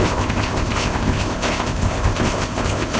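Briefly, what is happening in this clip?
Water-powered wooden gristmill machinery running: wooden cog wheels, lantern gears and millstones turning with a steady rumbling clatter.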